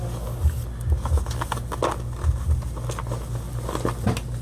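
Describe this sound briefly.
Crinkling and rustling of a paper card being handled close to the microphone.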